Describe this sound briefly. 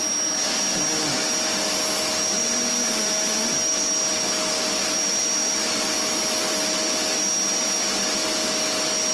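Vacuum cleaner running steadily, a constant rush of air with a steady whine in it, its nozzle being drawn over a cat's fur.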